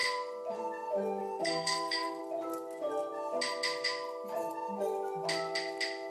Ein musikalischer Abend der Schüler der Blücherschule Wiesbaden.
Wiesbaden, Germany